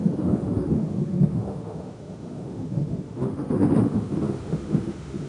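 Thunder rumbling, swelling into a louder clap about three and a half to four seconds in.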